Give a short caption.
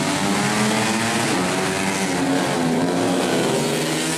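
Several racing underbone motorcycles at full throttle, their engine notes climbing and dropping over and over as they accelerate, shift and brake around the circuit, with more than one engine often heard at once.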